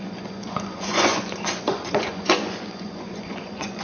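Close-up wet eating sounds of pad thai rice noodles being slurped and chewed, with a short slurp about a second in and a few sharp clicks after it.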